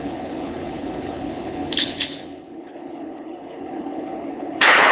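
Steady hum of the indoor range's ventilation, with two quick clicks about two seconds in. Near the end comes a single very loud gunshot that rings on in the range.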